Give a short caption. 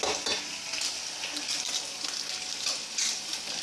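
Eggs sizzling in hot oil in a frying pan, a steady high hiss with many small crackling pops. Several sharper knocks sound against the pan.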